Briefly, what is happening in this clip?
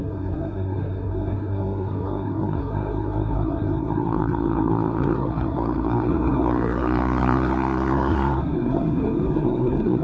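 Kawasaki D-Tracker 150's single-cylinder four-stroke engine running under way.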